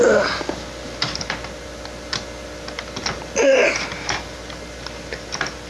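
Scattered light clicks and taps of objects being handled at close range, with a sleepy 'uh' about midway.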